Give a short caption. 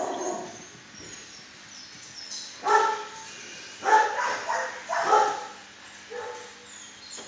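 Dog barking.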